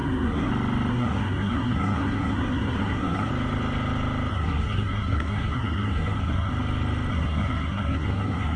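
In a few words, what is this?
motorcycle engine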